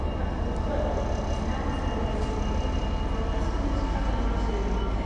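Locomotive hauling a freight train slowly past, a steady low rumble of the engine and wheels on the rails.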